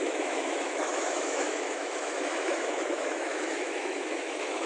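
Steady rushing of water, like surf or a tidal current washing over rocks, holding an even level throughout.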